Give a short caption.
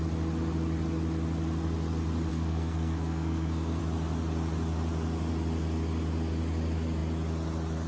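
Boat engine running steadily while the boat is under way, a constant low drone with no change in speed.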